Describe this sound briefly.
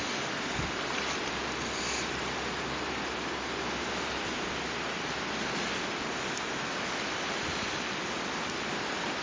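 River water running over a shallow gravel bed: a steady rushing.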